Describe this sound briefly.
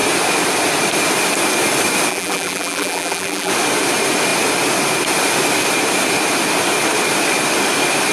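Steady chorus of night insects: an even high hiss with a constant thin whine running under it.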